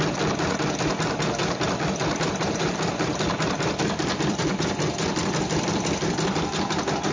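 CNY computerized embroidery machine stitching a test design, its needle mechanism running in a rapid, even ticking rhythm. The technician attributes the machine's rough running to a cracked, slack timing belt.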